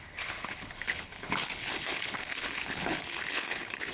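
Plastic packaging and bubble wrap crinkling and rustling as they are handled, in irregular crackles that grow busier after the first second.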